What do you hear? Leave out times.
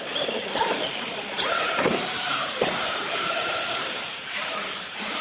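Radio-controlled monster trucks' electric motors whining, rising and falling in pitch as they accelerate and slow.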